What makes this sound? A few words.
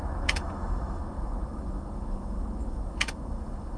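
click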